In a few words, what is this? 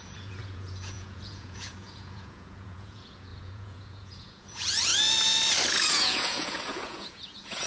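RC car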